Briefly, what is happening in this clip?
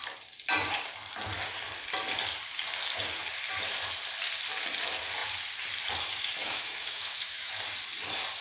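Whole small brinjals sizzling in hot oil in a kadai, stirred with a wooden spatula.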